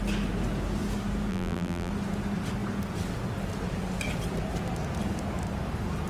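Sorghum hotteok dough frying in oil on a griddle, a steady sizzle over a low hum, with a couple of sharp clicks. The sizzle drops abruptly to a much quieter level near the end.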